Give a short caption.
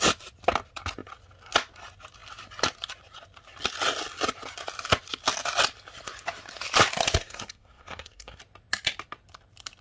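Trading-card blister-pack packaging being torn open by hand: cardboard and plastic ripping and crinkling in several loud bursts.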